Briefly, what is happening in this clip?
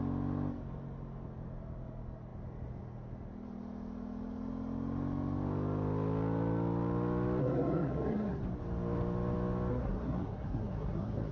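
Aprilia Tuono 660's parallel-twin engine running on the road. Its pitch holds steady in stretches and climbs through a long run of acceleration.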